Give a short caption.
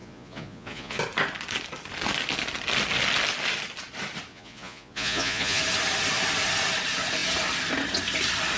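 Kitchen scissors snipping green onions amid rustling.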